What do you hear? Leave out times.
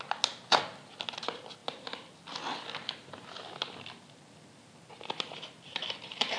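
Paper courier pouch being opened by hand: irregular crinkling and small tearing clicks as its sealed edge is picked at.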